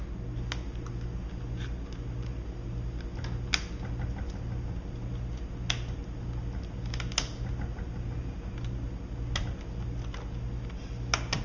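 Light, scattered clicks and taps of fischertechnik plastic building parts and thin metal strips being handled and snapped into place, about eight sharp clicks spread irregularly over the stretch.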